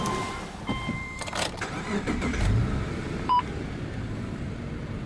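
A Subaru Legacy B4 3.0R's EZ30 flat-six being started. A two-tone chime beeps about a second in, then the starter cranks and the engine catches around two to three seconds in and settles to a steady idle. One short loud beep comes just past halfway.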